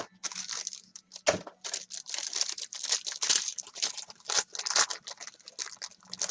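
Plastic shrink wrap crinkling and tearing in rapid, irregular crackles as a sealed box of baseball cards is torn open by hand.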